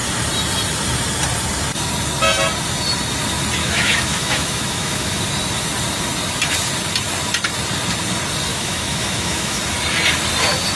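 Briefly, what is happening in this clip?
Steady street traffic rumble.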